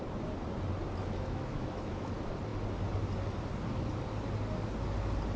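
Steady, loud rushing of a mountain stream, a small waterfall pouring into a pool, an even hiss of water with a low rumble underneath.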